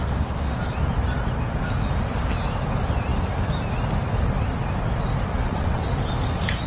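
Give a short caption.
Many short, high chirps from small birds, scattered throughout, over a steady low rushing background noise.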